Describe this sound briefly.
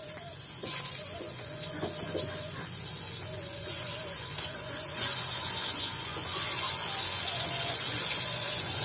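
Fish pieces sizzling as they shallow-fry in hot oil in a wok, the hiss growing louder as more pieces go in. A few utensil knocks.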